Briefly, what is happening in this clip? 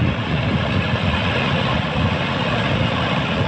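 John Deere 5045D tractor's three-cylinder diesel engine running under load as the cage-wheeled tractor churns through paddy-field mud.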